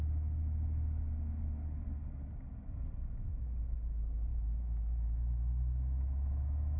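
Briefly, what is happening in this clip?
Citroën DS 21's four-cylinder engine running under way, heard from inside the cabin as a loud, steady low drone whose pitch sinks and rises gently with the driving.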